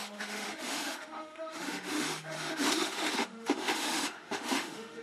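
A wide snow-pusher shovel scraping snow off pavement in repeated strokes, roughly one a second.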